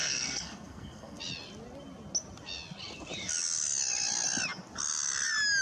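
Black-headed gulls calling: a string of short calls, then two longer drawn-out calls in the second half, the last ending in falling notes.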